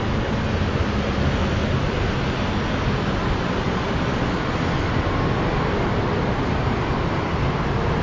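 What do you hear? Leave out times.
Steady street traffic noise: a continuous low rumble of vehicles.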